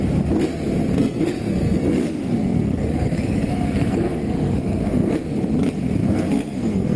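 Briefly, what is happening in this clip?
A line of motocross bikes, among them a Suzuki RM-Z450 four-stroke, idling and revving at the starting gate. Several engines rise and fall in pitch over one another.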